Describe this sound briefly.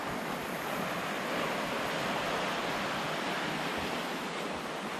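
Sea waves washing on the shore.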